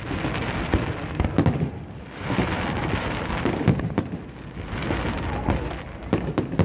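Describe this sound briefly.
Fireworks display.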